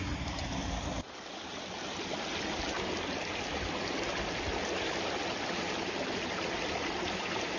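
Shallow creek running over rocks, a steady rush of water. It sets in about a second in, after a short stretch of low rumbling.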